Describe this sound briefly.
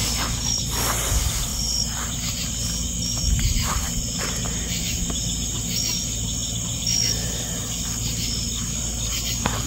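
Crickets chirping in a steady, continuous high trill.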